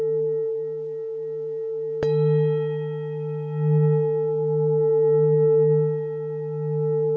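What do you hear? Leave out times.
Singing bowls ringing: a low, wavering hum under a steady higher tone.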